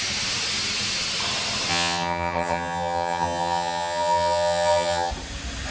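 Hogwarts Express locomotive letting off a loud burst of steam hiss for about two and a half seconds, then sounding a chord steam whistle of several notes held for about three seconds before it cuts off.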